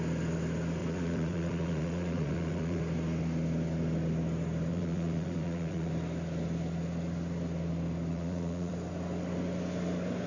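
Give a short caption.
Zoomlion EH100 rice combine harvester running at working speed while cutting and threshing rice: a loud, steady engine drone with a constant hum.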